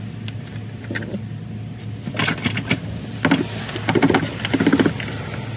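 Plastic connectors and vacuum-line fittings on a Honda S2000's intake being worked loose by hand, clicking and rattling in several short bursts from about two seconds in.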